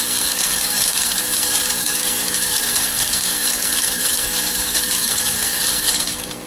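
Small DC gear motors of a breadboard robot spinning with the wheels held off the ground: a steady whir with rapid gear clicking. It cuts out about six seconds in, as the board resets for the new program upload.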